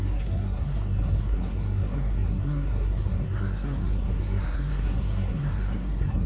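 Steady low outdoor background noise, with a few faint, short bird chirps scattered through it.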